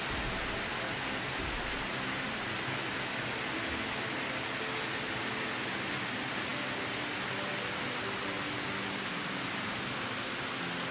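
Waterfall pouring into a plunge pool: a steady, even rush of falling water.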